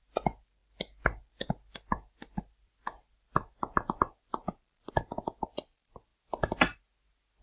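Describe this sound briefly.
Stylus tapping on a tablet surface while words are handwritten: a faint, irregular run of many short taps.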